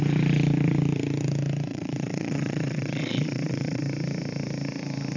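Motorcycle engine idling close by, a steady low hum that drops a little in level about two seconds in.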